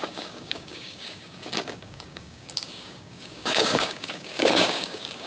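Rustling and handling noise as items in a bag are rummaged through, in short irregular bursts. The loudest rustles come about three and a half and four and a half seconds in.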